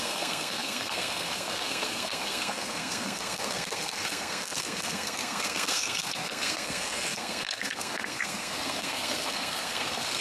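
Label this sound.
mortar and pestle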